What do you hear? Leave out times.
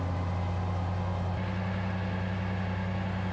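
Tractor engine running steadily at working speed, heard close up from an Oliver 1650 pulling a hay rake. The engine note changes abruptly several times.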